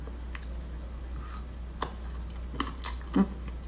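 A person chewing a mouthful of noodles, faintly, with a few small clicks and smacks over a low steady hum.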